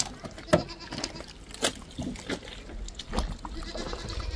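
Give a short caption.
Goats bleating faintly, with a few sharp clicks scattered through.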